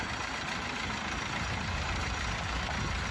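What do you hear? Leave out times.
Allis-Chalmers 175 tractor's engine running steadily at low speed as the tractor drives by.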